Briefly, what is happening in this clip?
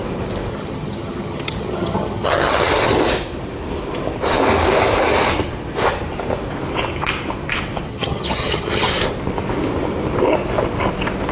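A person slurping instant black-bean noodles into the mouth in loud, noisy pulls.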